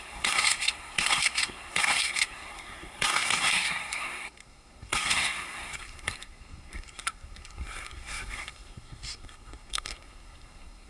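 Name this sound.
gun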